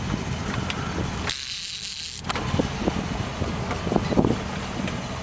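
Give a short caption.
Boat engine running steadily, with scattered light clicks.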